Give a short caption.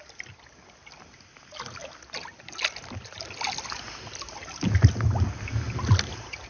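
Water lapping and splashing against a kayak's hull as the boat is paddled through light chop, with small irregular splashes.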